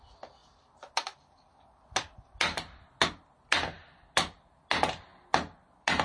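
Drift mallet striking a 50 mm tube slipped over a Yamaha FJR1300 fork tube, driving the fork's middle bush down into the slider. A couple of light taps, then a steady run of about ten hard blows, roughly two a second.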